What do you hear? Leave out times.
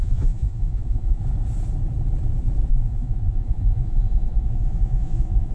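Car driving, heard from inside the cabin.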